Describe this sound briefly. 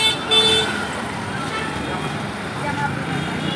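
Busy street traffic noise with voices, and vehicle horns honking.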